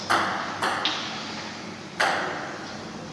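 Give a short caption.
Table tennis ball clicking off bats and a Stiga table.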